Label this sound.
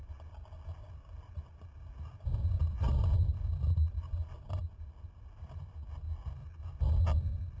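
wind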